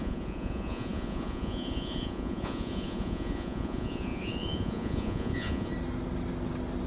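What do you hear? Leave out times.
Cabin noise of an RTS diesel transit bus: a steady drivetrain hum.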